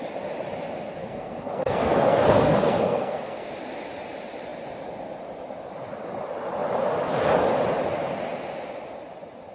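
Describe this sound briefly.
Small waves breaking and washing up a sandy beach.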